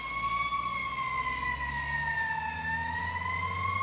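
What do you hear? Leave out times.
Fire tanker's siren (a 2005 Mack Granite) wailing slowly up and down over the truck's diesel engine rumble.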